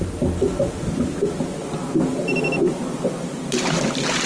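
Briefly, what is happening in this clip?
Small knocks and water lapping against a small fishing boat's hull, with gear being handled.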